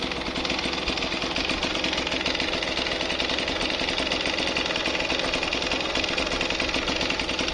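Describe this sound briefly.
Kawasaki KMX 125's single-cylinder two-stroke engine idling steadily, with an even, rapid firing pulse.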